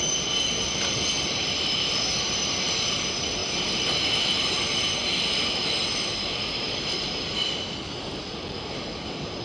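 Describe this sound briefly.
Elevated subway train passing on the steel el structure.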